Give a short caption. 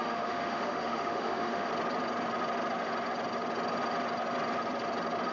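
Giddings & Lewis horizontal boring mill running steadily, its milling cutter facing the bottom of a cast-iron shaper base flat: a continuous machine hum with several steady tones.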